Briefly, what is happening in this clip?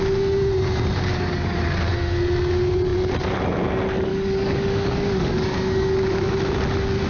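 Sport motorcycle engine held at high revs at over 200 km/h, its steady high note creeping slightly upward as the bike gains speed.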